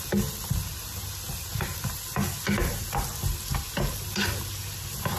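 Wooden spoon stirring diced vegetables in a nonstick pan, with irregular clicks and taps of the spoon against the pan over a faint sizzle of the vegetables cooking in butter.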